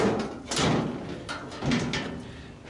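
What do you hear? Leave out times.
Irregular knocks and bangs on a clothes dryer's sheet-metal cabinet as its top panel is struck and worked loose, some hits leaving a short metallic ring.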